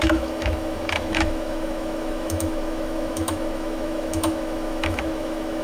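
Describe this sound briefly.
Scattered clicks of a computer keyboard and mouse over a faint steady hum.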